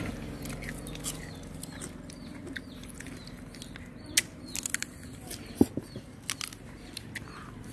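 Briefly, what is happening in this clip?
Close-up mouth sounds of eating fruit.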